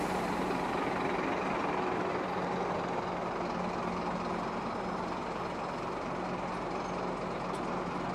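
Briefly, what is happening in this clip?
Double-decker buses running in street traffic, engines humming steadily.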